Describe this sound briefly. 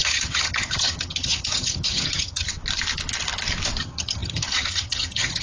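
Foil wrapper of a trading-card pack being torn open and crinkled by hand: a rapid, irregular run of crackles.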